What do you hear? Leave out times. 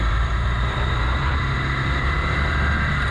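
Motorcycle engine running while riding, over a steady rushing noise.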